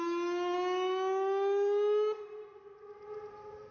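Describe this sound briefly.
Pole-mounted outdoor warning siren sounding its weekly test.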